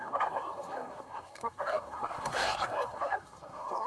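A flock of chickens calling, with many short clucks and peeps overlapping one another.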